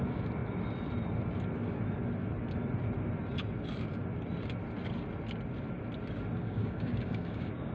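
Steady road and engine noise of a car driving, heard from inside the cabin as an even low rumble, with a few faint ticks over it.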